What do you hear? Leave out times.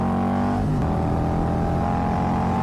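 Harley-Davidson Road Glide's Milwaukee-Eight V-twin accelerating hard.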